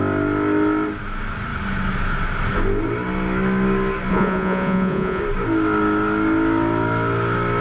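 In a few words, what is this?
car engine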